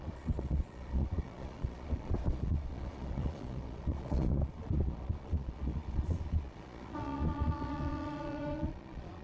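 Passenger train running, with irregular clattering and knocks from the wheels and coach and one heavy thump about halfway through. Near the end the locomotive horn sounds once, a steady blast of about two seconds.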